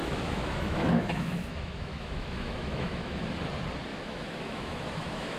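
Storm waves crashing over a sea wall, with a heavier hit about half a second in, then a steady rush of seawater and foam.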